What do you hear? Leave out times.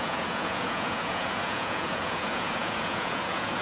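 Steady rushing noise of tsunami floodwater surging through a pine forest and down a street.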